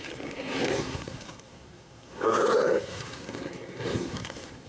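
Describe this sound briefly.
A woman breathing hard with the effort of a prone back-extension exercise.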